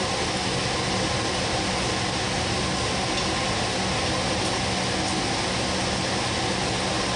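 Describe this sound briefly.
Cinnamon-roll doughnuts deep-frying in hot oil in a commercial fryer: a steady sizzle over a constant kitchen hum.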